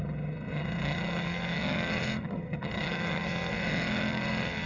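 Supercharged 5.0-litre V8 of a 2019 Roush Stage 3 Ford Mustang accelerating, heard at the exhaust: a loud, steady engine note that rises in pitch, dips briefly about two and a half seconds in, then climbs again.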